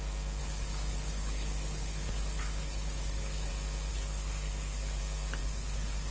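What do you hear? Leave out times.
Steady electrical mains hum and hiss from the sound system, with a few faint, scattered clicks.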